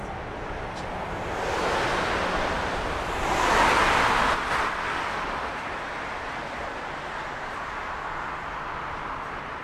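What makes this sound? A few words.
jet airliner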